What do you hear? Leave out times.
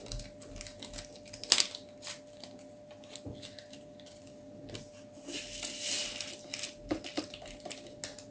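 Handling of small plastic diamond painting drill containers and zip-lock bags: scattered sharp plastic clicks.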